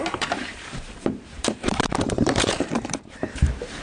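Knee hockey play on a hard floor: mini hockey sticks clacking against the floor in quick, irregular strikes, with a dull low thump a little before the end.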